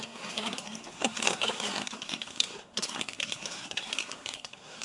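Plastic culture bag crinkling and crackling in quick, irregular small clicks as it is worked down into its culture tube.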